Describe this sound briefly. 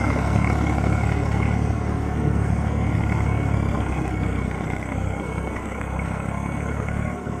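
Eicher 380 40 HP diesel tractor running steadily under load as it drives a rotavator through a flooded, muddy paddy field. It is loudest as it passes close.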